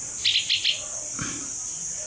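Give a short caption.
Fledgling bulbul calling for its parent.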